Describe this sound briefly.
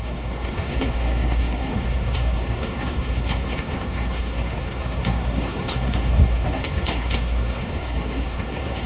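Metal tongs clacking against a stainless steel skillet as pieces of steak are turned.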